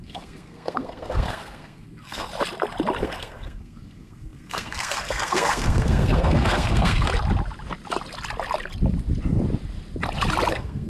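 Shallow water sloshing and splashing in uneven surges, loudest around the middle.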